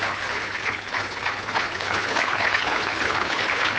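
Studio audience applauding: steady, dense clapping.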